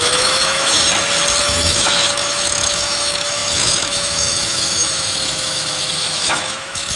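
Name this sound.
angle grinder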